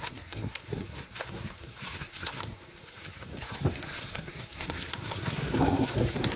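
Hands crushing crunchy lumps of dry, stony sand, crackling as they crumble, with the grit pattering and sprinkling into a bucket of water. It gets louder near the end as both hands crumble at once.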